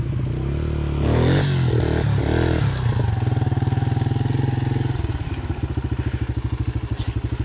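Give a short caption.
Dirt bike engine idling.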